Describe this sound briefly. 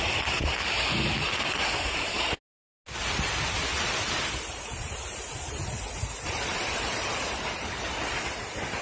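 Steady rush of water pouring over a river dam.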